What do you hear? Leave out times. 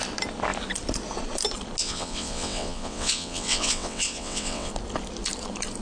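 Close-miked eating sounds of a person chewing and biting soft, saucy braised food, with many sharp mouth clicks and smacks throughout.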